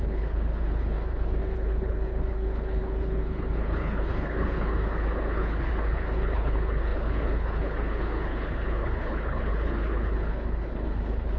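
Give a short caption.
Steady street traffic noise with a vehicle engine running nearby, a constant low hum under a deep rumble.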